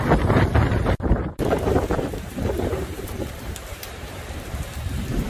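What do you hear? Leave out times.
Hurricane-force wind and driving rain buffeting a phone microphone in gusts, a deep unsteady roar.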